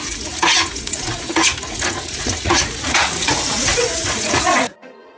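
Sliced onions sizzling in oil in a frying pan, stirred with a plastic spoon that scrapes and knocks against the pan about once a second. The sound cuts off suddenly near the end.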